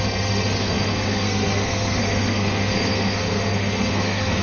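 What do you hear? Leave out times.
Beko front-loading washing machine on its spin cycle: the drum turning fast without pause, with a steady motor hum and a high whine over the rush of the drum.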